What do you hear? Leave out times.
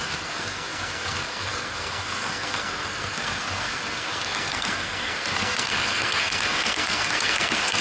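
HO scale model train running on KATO Unitrack: a continuous fast clatter of small wheels over the rail joints, with the motor's hum underneath.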